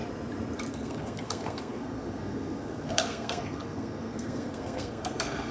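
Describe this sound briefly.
A steel spoon stirring and mashing cooked toor dal in a pressure cooker pot: a steady wet stirring noise, with the spoon clinking against the side of the pot now and then.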